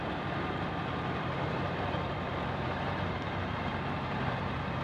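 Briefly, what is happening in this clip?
Large diesel engine idling steadily, an even low hum with no revving.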